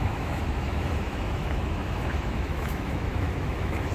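Steady low rumble of outdoor street ambience: wind on the microphone mixed with the hum of traffic.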